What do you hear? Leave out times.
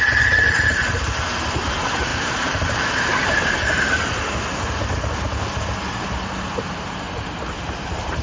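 Off-road vehicle driving over a dirt and gravel track.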